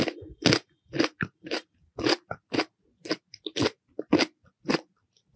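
Close-miked chewing of a crunchy, crisp snack: a bite, then a steady rhythm of sharp crunches, about two a second.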